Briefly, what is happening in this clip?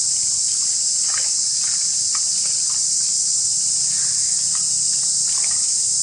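Steady high-pitched insect chorus, crickets or cicadas, shrilling without a break. A low steady hum sits beneath it.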